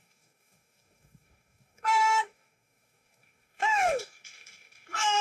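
A woman's high-pitched calls to the sheep: a held note about one and a half seconds in, a call falling in pitch about three and a half seconds in, and another held note near the end.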